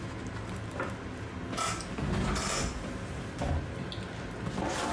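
Handling noises as objects are moved about on a table: a click about a second in, a scraping rustle around two to three seconds in, and a few light knocks near the end.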